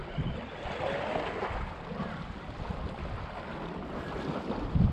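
Waves and rushing water, with wind rumbling on the microphone.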